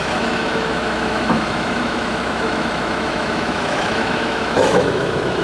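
TYM T654 tractor's diesel engine idling steadily, with a short clatter about four and a half seconds in as the steel plate is shifted on the trailer.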